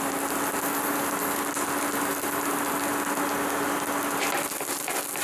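Carrot sticks and green beans sizzling in hot oil in a grill pan, a steady crackling hiss over a low steady hum. The sizzle grows louder with a few clicks about four seconds in.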